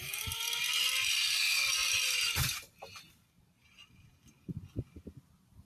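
Zipline trolley pulleys rolling along the cable: a whine that rises in pitch as the rider gathers speed, over a loud hiss, for about three seconds. It ends in one sharp knock. A few faint clicks follow.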